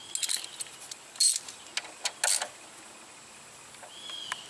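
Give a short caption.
Metal hand tools and parts clinking.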